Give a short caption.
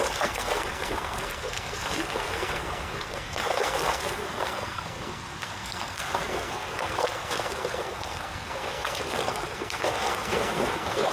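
Water lapping and splashing irregularly, with scattered small clicks and knocks.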